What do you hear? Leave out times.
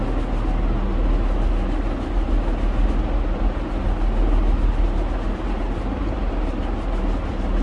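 A shoe being shined, heard as a steady rubbing hiss of fast, even strokes on leather.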